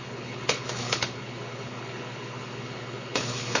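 Solid-state Tesla coil running in its power-arc mode: a steady low buzz from the discharge. It is broken by a few short, louder hissing bursts, two about a second in and a longer one near the end.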